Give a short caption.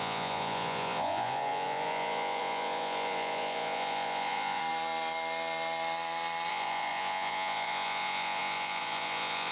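Small two-stroke engine of a walk-behind mini power sweeper running at high revs, driving its brush through snow.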